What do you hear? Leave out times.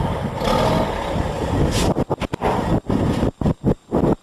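Triaxle dump truck's diesel engine running while a load of half-inch crushed stone slides out of the raised body.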